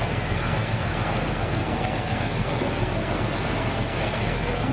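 Steady rumbling background noise of a fish market floor, with no distinct events standing out.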